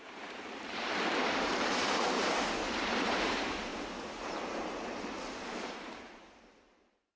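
Rushing water noise that fades in, swells for a few seconds and then slowly fades away.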